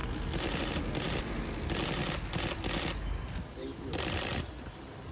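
Still-camera shutters firing in rapid bursts, several runs of fast clicks each lasting about a quarter to half a second, over background talk and street noise.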